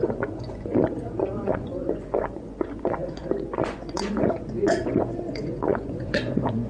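A man gulping a drink from a glass: a string of irregular wet swallows and mouth clicks.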